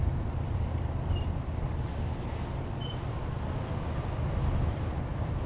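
Wind buffeting the microphone and choppy water rushing past the hull of a moving boat, over the steady low drone of its engine.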